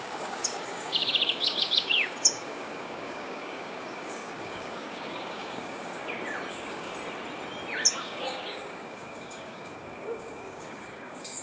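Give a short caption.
Several wild birds calling and singing: short chirps, downward-sliding whistles and rapid high trills.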